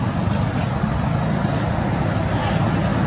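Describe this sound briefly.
Steady outdoor background noise.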